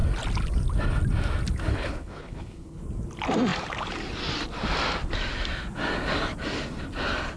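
Water and mud sloshing and splashing in irregular strokes as a man wades and wrestles a large fish in knee-deep mud, with his hard breathing and a short falling groan about three seconds in.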